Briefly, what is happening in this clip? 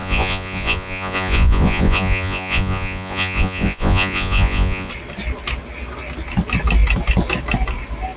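A paintbrush dabbing acrylic paint onto a canvas on a wooden easel: irregular soft taps and dull thumps.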